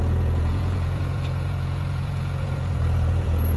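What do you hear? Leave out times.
Heavy diesel construction machinery engines running steadily with a deep drone.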